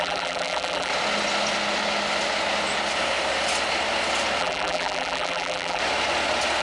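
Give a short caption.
Bobcat S300 skid-steer loader's diesel engine running steadily as the machine drives up aluminium loading ramps onto a truck bed and back. It is a continuous engine drone with a steady high whine over it.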